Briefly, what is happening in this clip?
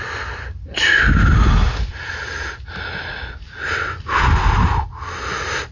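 A person's breathy mouth noises.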